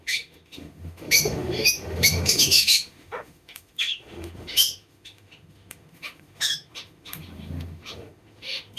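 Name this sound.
parakeet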